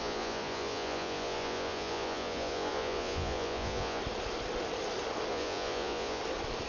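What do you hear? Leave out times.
Aster Gauge One live-steam model of a Bulleid 'Battle of Britain' class locomotive running with a 17-coach train.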